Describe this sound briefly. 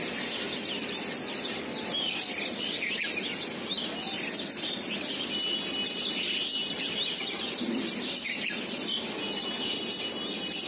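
Many birds chirping and calling in quick short notes over a steady outdoor background hiss.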